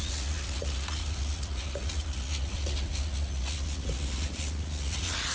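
A bare hand scraping and digging in loose soil: soft scratching and rustling of earth and grass, with a few faint ticks and a low steady rumble underneath.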